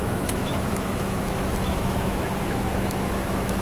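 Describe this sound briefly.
Outdoor street ambience.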